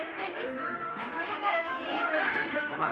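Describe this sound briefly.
Voices of several people talking at once, a steady chatter.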